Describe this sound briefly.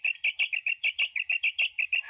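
Recorded quail calls played loud through the small horn loudspeakers of a battery-powered quail caller set out to lure quail.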